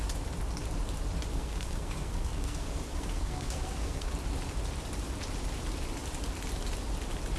Morasko Nature Reserve - small dam
morning ambience in the forest on a damp autumn morning. water drops falling off the leaves into dried, muddy stream. (roland r-07)
wielkopolskie, Polska, September 2019